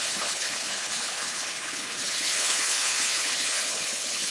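Pointed gourd and spice paste sizzling in hot oil in a kadai as a little water is added to it. The hiss swells about two seconds in, then eases while a wooden spatula stirs the pan.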